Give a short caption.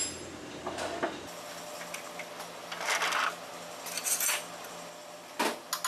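Metal clinks, taps and scrapes as a metal speed square is set against a band saw blade and its vise jaw to square the blade to the vise.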